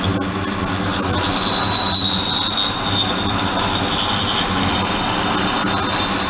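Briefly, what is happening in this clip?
72 kHz, 300 W ultrasonic bath running with a glass bottle of liquid in the water: a steady hum and hiss with high squealing tones.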